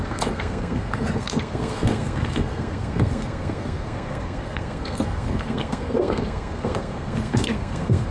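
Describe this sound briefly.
Eating sounds of fufu with slimy ogbono soup eaten by hand: wet squishing, chewing and lip smacks, heard as irregular soft clicks and smacks.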